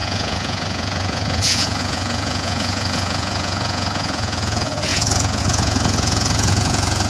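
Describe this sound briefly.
Mahindra diesel tractor engines running steadily.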